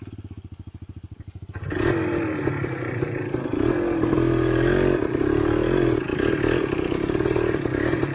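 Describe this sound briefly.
Enduro motorcycle engine running and revving on a rough off-road trail, its pitch rising and falling, with rattles and scrapes.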